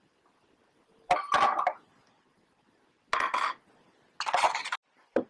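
Small metal tools clinking and clattering as they are handled and set down on a work bench, in three short bursts: about one and a half seconds in, about three and a half seconds in, and at four and a half seconds, followed by a couple of single knocks near the end.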